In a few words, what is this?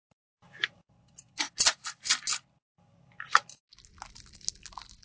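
scraping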